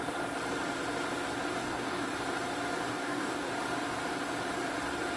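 Bridgeport tracer mill running, its 1/4-inch four-flute ball-nose end mill cutting a black walnut pistol grip. The sound is a steady machine hiss with a few held tones, unchanging in level.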